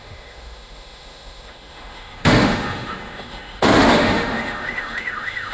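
Two sharp, loud bangs about a second and a half apart, then a car alarm starts up, its siren warbling rapidly up and down.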